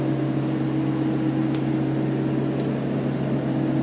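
Trailer refrigeration (reefer) unit running with a steady, loud droning hum, heard from inside the empty trailer box.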